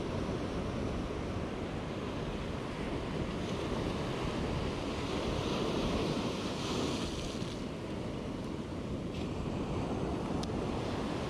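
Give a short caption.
Ocean surf breaking and washing up a sandy beach, a continuous rush that swells and eases as the waves come in.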